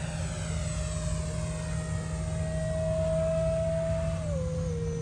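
Whine of a Freewing BAE Hawk's 70mm electric ducted fan, driven by a 2200kv brushless motor, as the RC jet climbs out after takeoff. The steady whine creeps slightly higher in pitch, then drops in a step a little over four seconds in, over a low rumble.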